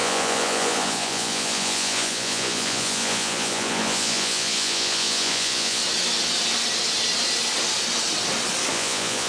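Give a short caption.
Pasta packaging line running.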